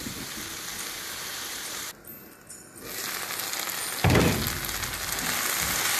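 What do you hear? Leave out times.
Chopped onions and tomatoes sizzling in a frying pan while a spatula stirs them.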